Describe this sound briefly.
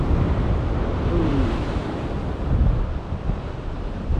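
Ocean surf washing in steadily, with wind buffeting the microphone.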